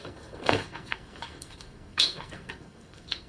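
A few light clicks and knocks from handling the plastic chassis of a radio-controlled truck. The loudest knock comes about two seconds in.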